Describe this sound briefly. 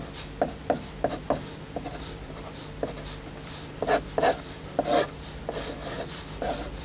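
Pencil lead scratching on paper in a series of short, quick strokes as lines are sketched freehand.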